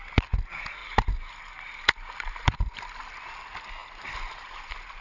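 Water sloshing and splashing right at a handheld GoPro, with several sharp knocks in the first three seconds.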